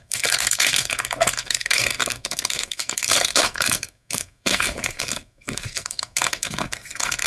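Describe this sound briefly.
Hockey trading cards and their foil pack wrapper being handled: irregular rustling, crinkling and small clicks as the cards are pulled out and shuffled.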